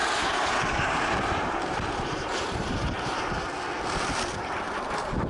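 Radio-controlled combat flying wings in flight, their motors and propellers buzzing with a pitch that sweeps up and down as they pass, over wind rumble on the microphone.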